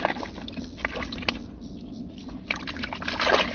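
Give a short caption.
Shallow water sloshing and splashing as hands feel through the water and mud for snails.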